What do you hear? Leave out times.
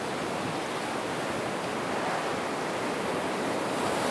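Ocean surf breaking and washing over a rocky shore, a steady rush of water.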